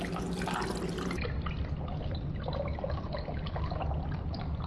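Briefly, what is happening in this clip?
Tea and lemonade running in a thin steady stream from a plastic drink dispenser's spigot into a glass mason jar packed with ice, trickling and splashing as the jar fills.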